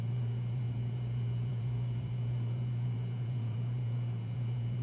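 Steady low hum with a faint even hiss, unchanging throughout; no distinct knocks or clinks stand out above it.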